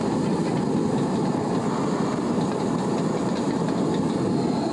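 Vegetables sizzling as they are stir-fried in a steel wok, over the steady rushing of a gas burner at full flame.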